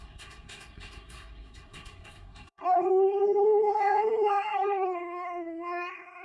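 Quick metallic clicking and rattling from a bear working at a padlock on its cage bars. About two and a half seconds in, a husky lets out one long howl that dips slightly in pitch near the end.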